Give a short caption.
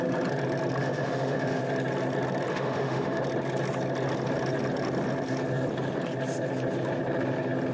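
Wildcat's gondola lift running: a steady mechanical whir with an even, unchanging hum, heard from inside the small cabin as it climbs the cable.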